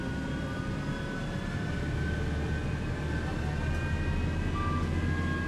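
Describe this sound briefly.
Cabin sound of a 1998 New Flyer C40LF bus with a Cummins C Gas Plus engine converted to burn part hydrogen and part natural gas: a steady low rumble with a constant whine and light rattles.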